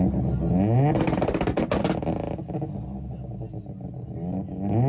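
Modified car engine idling, then revved up onto a two-step rev limiter: the revs climb and break into a rapid string of exhaust pops and bangs for about a second and a half before dropping back to idle. A second rev rises into more popping near the end.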